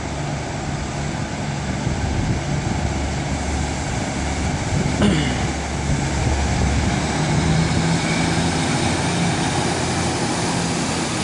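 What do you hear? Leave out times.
Three-coach GWR diesel multiple unit pulling out of the station under power and passing close by: the underfloor diesel engines work hard with a thin high whine over them.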